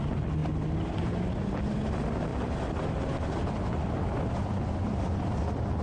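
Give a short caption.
BMW Z4 M40i's turbocharged inline-six running under load.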